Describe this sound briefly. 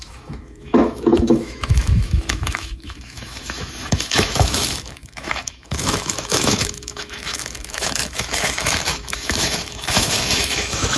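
Box of trading cards being torn open by hand: packaging tearing and crinkling in irregular bursts, with a couple of sharp rips.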